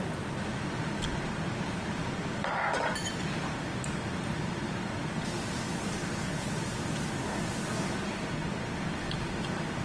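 Metal chopsticks and a spoon clinking lightly against stainless and ceramic dishes as someone eats, a few separate clicks over steady room noise, with one brief louder noise about two and a half seconds in.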